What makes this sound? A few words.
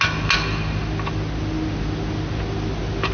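switch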